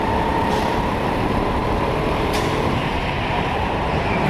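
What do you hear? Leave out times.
Racing kart's motor running steadily at speed, heard from a camera mounted on the kart, its pitch rising and falling a little through the corners. A few short sharp knocks sound over it.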